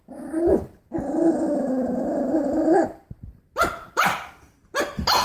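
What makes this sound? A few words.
dog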